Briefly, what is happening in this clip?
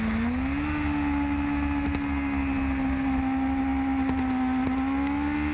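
Onboard sound of a 2006 Kawasaki ZX-6R 636's inline-four engine under load on track.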